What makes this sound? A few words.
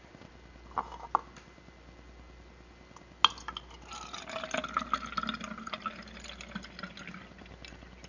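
water pouring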